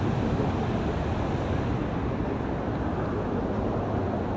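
Water from the Bellagio fountain's jets falling back and splashing into the lake, a steady rushing hiss that eases about halfway through as the jets die down.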